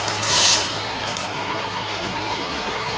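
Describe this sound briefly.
Class 66 diesel-electric locomotive approaching with a freight train, its two-stroke V12 diesel engine running under load and growing gradually louder, with slowly sliding tones.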